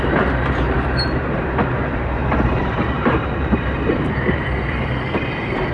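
A heritage wooden passenger carriage rolling slowly along the track. Its wheels give irregular clicks and knocks over the rail joints, over a steady low rumble.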